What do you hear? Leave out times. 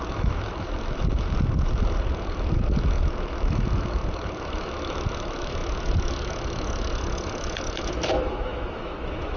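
Wind buffeting the microphone over the rolling noise of a bicycle being ridden.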